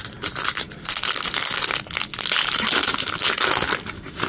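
A foil wrapper of a Topps Chrome baseball card pack crinkling and tearing as it is pulled open by hand, in a run of fast crackles that is loudest in the middle and dies down near the end.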